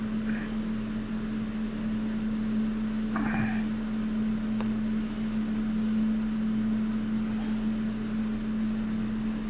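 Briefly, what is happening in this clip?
Steady low mechanical hum at an even level, with a few faint short sounds scattered over it.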